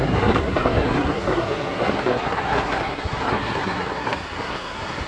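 Wind buffeting the microphone while riding in an open vehicle: a steady rushing noise with a low rumble, easing a little toward the end.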